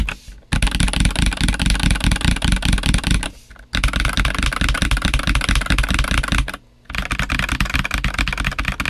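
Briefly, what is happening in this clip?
Typing on an MK870 mechanical keyboard fitted with a polycarbonate plate, PCB-mounted stabilizers, JWK Black linear switches and DCX black-on-white keycaps.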